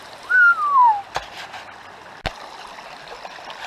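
Steady rush of a shallow river flowing over rocks around a sluice box. A single loud whistle-like note falls in pitch about half a second in, and two sharp clicks follow about a second apart.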